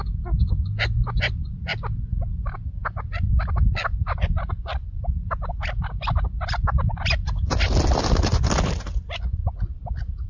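Chukar partridges calling in a rapid run of short, sharp 'chuk' notes, several a second. About eight seconds in, a rush of noise breaks in for about a second and a half.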